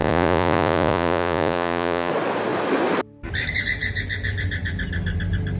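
Surf washing over rocks as a steady hiss, cut off abruptly a little past three seconds. A bird's rapid chattering call follows, short chirping notes repeated about ten times a second.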